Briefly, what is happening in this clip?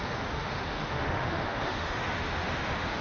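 Steady rush of wind and airflow noise on the tail-mounted camera of an electric Sonex Xenos aircraft, with a faint low hum underneath and no distinct events.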